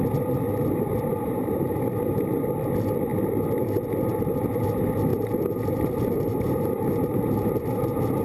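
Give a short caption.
Steady rush of wind over the microphone of a moving cyclist's camera, with road noise from riding a bicycle on pavement.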